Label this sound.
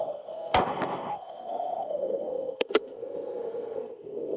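breathing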